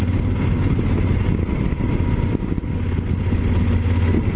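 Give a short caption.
Yamaha Super Ténéré 1200's parallel-twin engine running at a steady cruise, with wind and road noise at speed.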